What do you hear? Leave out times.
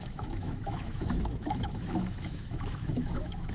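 Wind buffeting the microphone and choppy sea water slapping against the hull of a small outrigger boat, an even rushing noise broken by irregular splashes and knocks.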